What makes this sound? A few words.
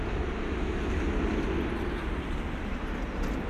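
jet engine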